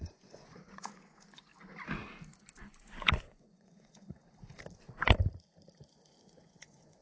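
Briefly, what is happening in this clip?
Underwater sound from a camera: irregular muffled knocks and swishes from movement in the water, with faint scattered clicks over a low steady hum.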